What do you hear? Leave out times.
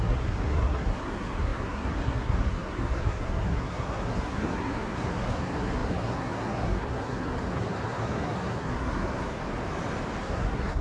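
Ocean surf washing onto a beach, with wind buffeting the microphone.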